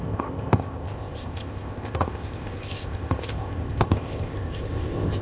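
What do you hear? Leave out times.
Tennis rally.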